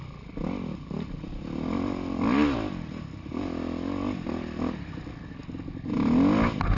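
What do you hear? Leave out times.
Dirt bike engine under riding load, revving up and falling back in repeated throttle bursts with quieter stretches at lower revs, along with clatter and knocks from the bike over rough ground.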